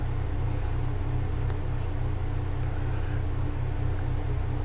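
Steady low machine hum with a regular pulsing throb, from a running motor-driven appliance.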